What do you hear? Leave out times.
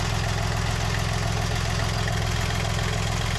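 Volvo Penta MD2030B three-cylinder marine diesel idling steadily, just started to test a newly replaced raw water pump seal.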